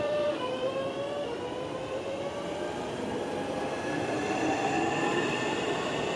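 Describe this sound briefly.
Electric multiple unit train pulling out and accelerating away.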